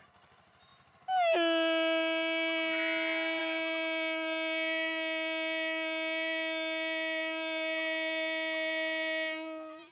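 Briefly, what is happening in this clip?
A man mimicking sheep and goat bleats with his voice.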